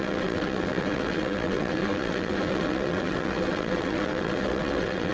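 Steady droning background hum that stays the same throughout, with no separate clicks or knocks.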